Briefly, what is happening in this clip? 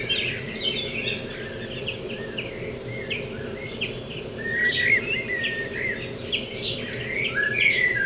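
Small birds chirping and singing in quick, overlapping phrases, over a faint steady low hum.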